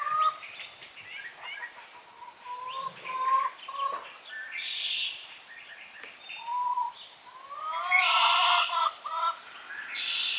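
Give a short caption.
Hens clucking and squawking at intervals.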